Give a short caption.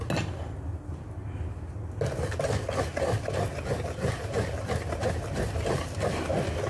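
Wire whisk beating a butter-and-sugar mixture in a metal pot.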